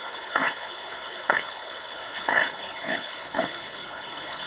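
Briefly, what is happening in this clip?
A deer giving a series of short, abrupt grunting calls, about eleven at irregular intervals, over a steady background hiss.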